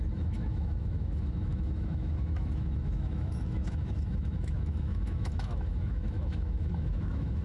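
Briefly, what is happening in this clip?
Jet airliner heard from a window seat inside the cabin while it taxis.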